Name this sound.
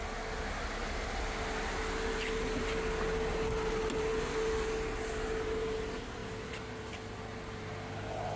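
vehicle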